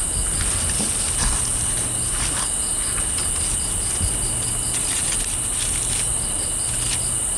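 Night chorus of crickets and other insects: a steady high-pitched drone with a quicker, evenly pulsing chirp over it, and a few faint ticks.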